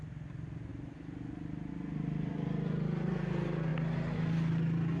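A motor engine running with a steady low hum, growing louder over the last few seconds.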